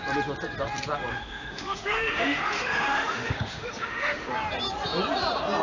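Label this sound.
footballers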